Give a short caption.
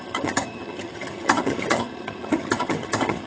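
Juki industrial single-needle sewing machine stitching an elastic ear loop onto a fabric face mask in short spurts.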